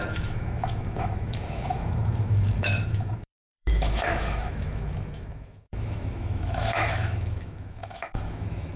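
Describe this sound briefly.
Kitchen knife cutting an onion into wedges on a wooden chopping board: irregular knocks of the blade on the board, over a steady low hum.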